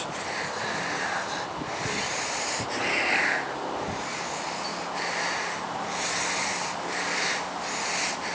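A man breathing hard in quick, rhythmic huffs, acting out the panting of an exhausted runner.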